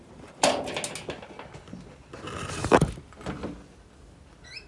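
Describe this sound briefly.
Sudden knocks and rattling clatter.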